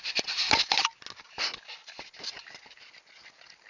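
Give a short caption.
Mountain bike clattering and rattling over rough trail.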